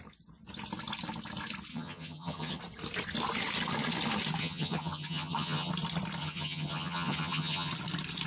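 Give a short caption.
Leftover water draining and splashing out of a Navien tankless water heater's ports as its hot-side inlet filter is unscrewed and pulled. A few faint, evenly spaced clicks come first.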